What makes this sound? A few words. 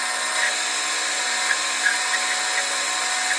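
metal lathe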